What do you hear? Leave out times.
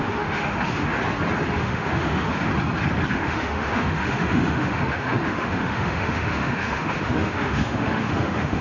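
The horn of an Indian Railways WDG4G diesel locomotive sounds as the engine passes.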